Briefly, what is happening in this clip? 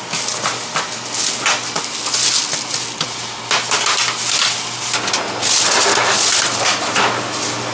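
Bakery work sounds: scattered knocks and clatter with short bursts of plastic rustling, over a steady low machine hum.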